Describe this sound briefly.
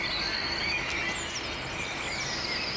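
Outdoor ambience: a steady background rush with small birds chirping and twittering throughout.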